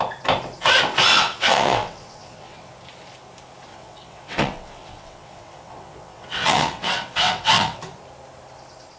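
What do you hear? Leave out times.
Reflective foil insulation being worked into the wall framing between wooden studs: several bursts of rustling and sharp knocks, with quiet gaps between them.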